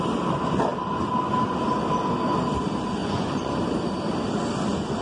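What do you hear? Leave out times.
MBTA Green Line light-rail train moving through an underground station: a steady rumble of wheels on rail.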